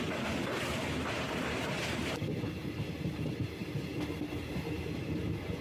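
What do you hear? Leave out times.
Moving passenger train heard from on board: a steady rumble of wheels on the rails with clickety-clack over the rail joints.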